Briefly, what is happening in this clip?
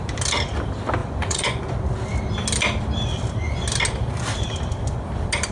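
A hand wrench turning the crankshaft of a Nissan 240SX's KA24DE engine.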